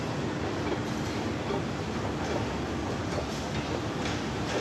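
Escalator running while being ridden: a steady mechanical rumble with a faint hum, and a few faint clicks in the second half.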